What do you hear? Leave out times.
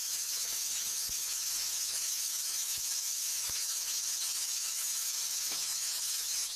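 Shallots, chillies and lemongrass frying in hot oil in a steel wok: a steady sizzling hiss, with the scrape and clink of a metal spatula stirring against the wok.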